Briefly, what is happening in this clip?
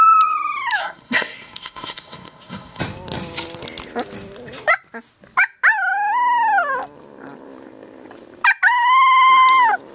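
A young puppy crying for its mother.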